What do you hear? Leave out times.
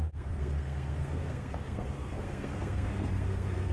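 Steady low engine drone of an open-topped Jeep driving on a dirt trail, with wind buffeting the action camera's microphone.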